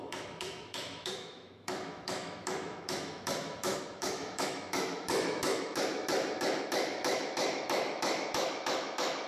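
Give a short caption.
Hammer blows driving a sugar maple Windsor chair leg's tapered round tenon into its mortise in a pine seat: a few spaced strikes, a short pause.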